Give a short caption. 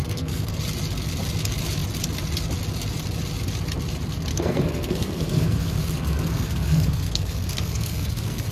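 Car cabin noise at highway speed on a wet road: a steady low rumble of tyres and engine.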